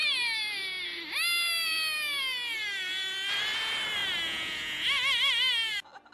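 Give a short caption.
Vegeta's dubbed Dragon Ball Z scream, a high-pitched meow-like cry repeated in about five long calls that each fall in pitch.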